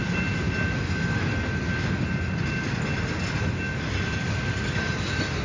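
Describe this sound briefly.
A CSX freight train of flatcars rolling past at a grade crossing: a steady, even rumble of wheels and cars on the rails, with a steady high-pitched ringing tone over it.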